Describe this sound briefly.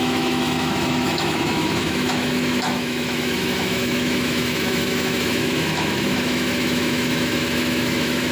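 Diesel engine of a Hitachi crawler excavator running under load as its bucket pushes a truck.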